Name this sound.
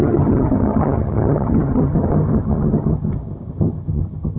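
rumble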